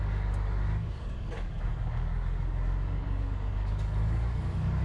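Scania 112 truck's 11-litre six-cylinder diesel running steadily at low speed, with a brief dip in level about a second in.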